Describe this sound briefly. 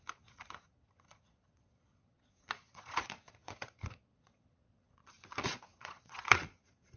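A plastic blister pack with a cardboard backing is handled, with scattered short rustles and clicks.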